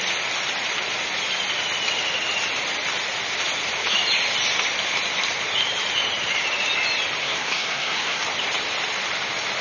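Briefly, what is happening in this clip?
Steady rain falling on tree and shrub leaves, a constant even patter. A bird gives short falling calls now and then over the rain.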